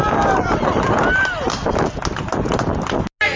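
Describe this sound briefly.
Players and spectators shouting and cheering during a softball play, with long drawn-out calls and scattered sharp clicks or knocks.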